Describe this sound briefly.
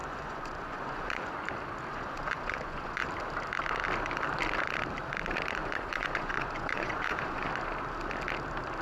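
Rain pattering irregularly on a car's roof and windscreen, heard from inside the cabin, over a steady hiss of tyres on the wet road.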